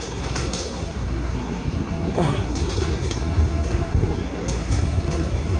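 Steady low mechanical hum of running machinery, with a few faint light clicks and a short falling tone about two and a half seconds in.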